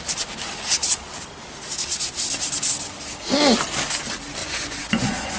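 A cloth rag rubbing wood restorer into a wooden rifle stock: a run of quick, short scratchy wiping strokes, then slower, quieter rubbing. A brief voiced sound from a person comes a little past halfway.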